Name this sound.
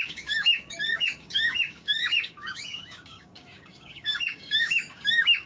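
cockatiel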